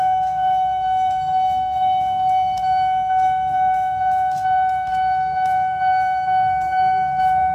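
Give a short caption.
Railway level crossing warning bell ringing in a steady repeating rhythm, a single ringing tone struck over and over while the crossing is closed, with a low traffic rumble underneath.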